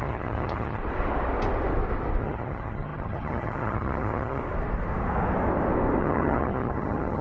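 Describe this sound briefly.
Airbus A319-111's twin CFM56-5B turbofans at takeoff power as the jet rolls, lifts off and climbs away: a steady loud jet roar.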